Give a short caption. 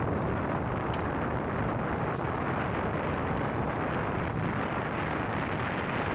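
Steady rush of wind noise on the microphone of a moving motorcycle, mixed with the motorbike's running and road noise.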